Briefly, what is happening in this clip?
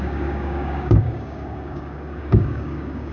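A motor vehicle engine running nearby.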